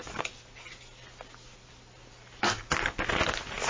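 Mostly quiet, then about two and a half seconds in a few sharp crackles of clear plastic blister packaging being handled, with a light rustle near the end.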